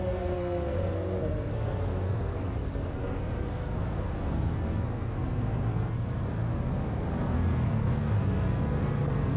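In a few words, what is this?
car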